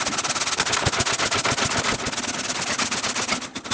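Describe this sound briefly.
Handsaw cutting across a maple log.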